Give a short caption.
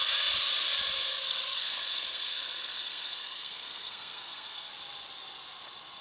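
Zipline trolley's pulley wheels running along the cable.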